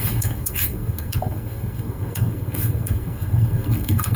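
Irregular clicks of a computer mouse, about eight spread unevenly, over a low steady hum.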